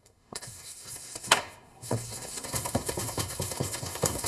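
A wire whisk beating egg-and-butter béarnaise sauce in a small stainless steel saucepan, a fast, even clatter of the wires against the pot from about two seconds in. Before it, a spoon scrapes in a small dish and clinks once.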